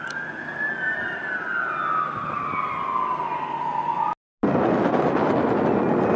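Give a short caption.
Danish emergency vehicle sirens in three short shots: an ambulance siren in a fast yelp that switches to a slow rising-and-falling wail.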